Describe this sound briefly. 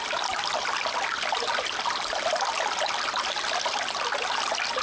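Small shallow brook babbling over stones: a steady, close trickling and gurgling of running water.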